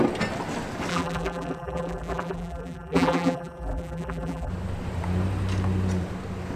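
Pickup plow truck's engine running as the truck moves through snow: a steady low hum that grows louder in the second half, with a short rushing burst of noise about three seconds in.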